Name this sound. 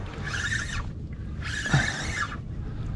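fishing reel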